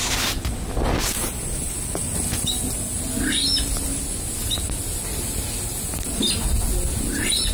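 Birds calling over a rice field: a few short, falling chirps in the middle and near the end, over a steady high hiss. Sharp clicks and a louder rustle about half a second in come from handling close to the microphone.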